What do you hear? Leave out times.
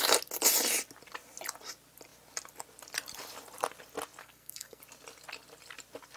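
A person biting, chewing and crunching food close to the microphone.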